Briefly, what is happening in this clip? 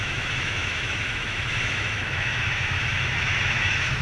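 Wind rushing past the camera microphone in paraglider flight.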